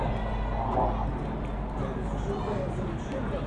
franeker: voorstraat - the city, the country & me: fair soundwalk
fair during the frisian handball tournament pc (franeker balverkaatsdag)
the city, the country & me: august 1, 2012